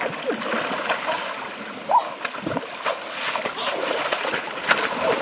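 Water splashing and sloshing as someone wades and steps through a shallow, rocky stream, with many sharp splashes over the running water. A few brief pitched, voice-like sounds come over it.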